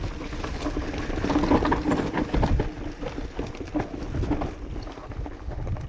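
Mountain bike riding down a rocky dirt trail: tyres crunching over dirt and stones, with many rattling knocks and clicks from the bike as it bounces over the rough ground.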